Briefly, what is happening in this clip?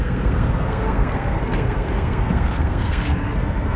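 Steady low rumble of a car heard from inside the cabin, with a few short, sharp noises.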